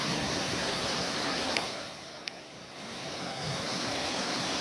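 Muddy floodwater rushing down a flooded street: a steady noisy rush that eases off about two seconds in and then swells back up.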